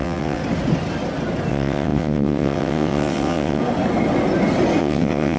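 Blackpool's Western Train illuminated heritage electric tram approaching along street track, its rumble growing steadily louder as it nears.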